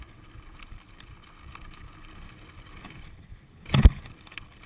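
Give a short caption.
Giant Trance 650b mountain bike rolling over a dirt forest trail: steady tyre and wind rumble, with sharp jolts and rattles over bumps several times.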